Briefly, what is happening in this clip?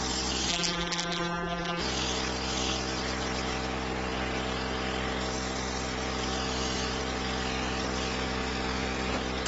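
An engine running steadily with an even hum.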